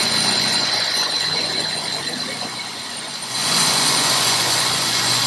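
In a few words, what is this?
hammer drill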